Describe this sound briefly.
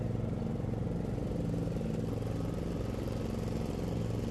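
Snapper rear-engine riding mower with a modified gear-mesh transmission, its engine running steadily under load while it drives and mows through wet grass.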